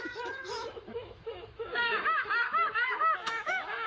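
People laughing hard in quick repeated 'ha-ha' pulses, turning higher-pitched and louder about two seconds in.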